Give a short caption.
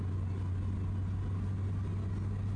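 Interior drone of a Citroën CX 2500 IE's 2.5-litre fuel-injected four-cylinder engine and road noise while cruising at about 80 km/h, heard inside the cabin: a deep steady hum over tyre and wind noise.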